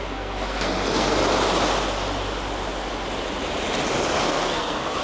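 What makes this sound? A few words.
ocean waves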